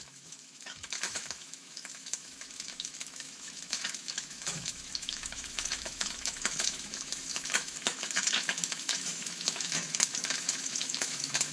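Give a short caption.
Butter and a whole fish frying in a nonstick pan.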